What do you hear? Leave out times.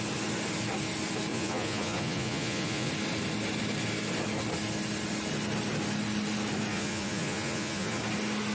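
Electric pressure washer (hidrojet) running, its pump motor humming steadily under the hiss of the water jet spraying the condenser coil fins of a split air conditioner's outdoor unit.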